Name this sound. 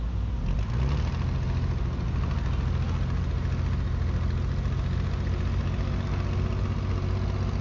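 boat engine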